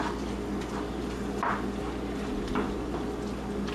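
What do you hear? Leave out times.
Wooden spoon stirring ground beef browning in a frying pan: irregular scrapes and knocks of the spoon against the pan over a faint sizzle.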